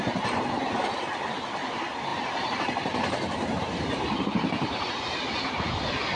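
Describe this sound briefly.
Rajdhani Express passenger coaches rushing past at speed close by: a loud steady rumble with wheel clatter over the rail joints.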